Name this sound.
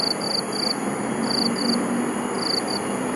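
cricket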